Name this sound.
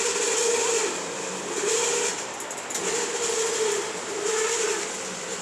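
ride pivot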